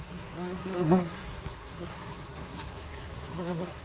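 Yellow jacket wasps' wings buzzing over a steady low hum. A louder buzz with a wavering pitch comes a little over half a second in, and a weaker one comes near the end.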